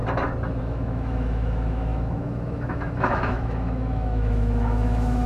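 JCB JS130 tracked excavator's diesel engine running steadily under load as the hydraulic boom and bucket dig a trench. Two sharp metallic clanks come from the digging arm, one right at the start and one about two and a half seconds in.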